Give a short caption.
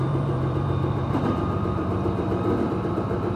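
ET122 diesel railcar running along the line: a steady diesel engine drone mixed with rail noise, its low engine note shifting a few times.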